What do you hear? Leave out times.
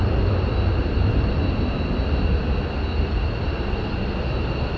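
Airbus A321-211 airliner's twin CFM56-5B turbofan engines at climb thrust just after takeoff: a steady jet rumble heard from the ground as the aircraft climbs away.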